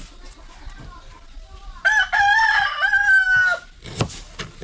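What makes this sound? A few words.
rooster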